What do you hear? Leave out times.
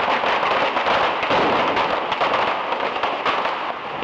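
Firecrackers going off in quick succession.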